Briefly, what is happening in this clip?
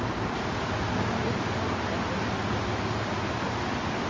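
Steady rush of flowing stream water.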